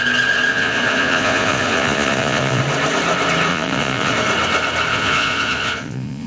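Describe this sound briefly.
A CNC mill's spindle driving a single-form 60-degree V thread mill around a 1018 steel bar with coolant flowing, making a steady, high-pitched cutting whine.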